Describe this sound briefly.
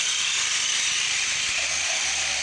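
Battery-powered toy train running along plastic track.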